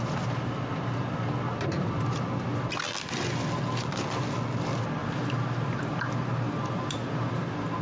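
Kitchen food-prep handling: soft wet squishing with a few light knocks and clicks, and a short rushing noise about two and a half seconds in, over a steady low hum.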